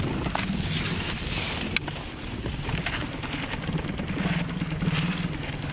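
Small outboard motor idling with a steady low hum, while slush ice grinds on the aluminium boat's hull, with a couple of sharp knocks about half a second and one and a half seconds in.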